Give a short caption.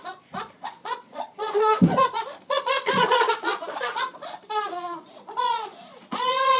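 A baby laughing in long strings of quick belly laughs and giggles.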